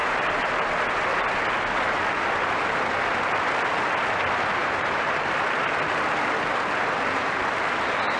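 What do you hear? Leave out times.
Concert audience applauding steadily after the first movement of a trumpet concerto, heard off a radio broadcast recorded on cassette.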